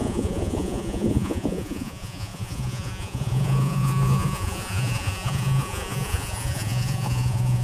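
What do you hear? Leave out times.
Motor vehicle engine running while driving, its pitch rising and falling with speed.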